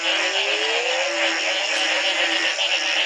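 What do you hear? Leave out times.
Dense chorus of many frogs calling, a breeding chorus set off by the first night of rain after a long drought.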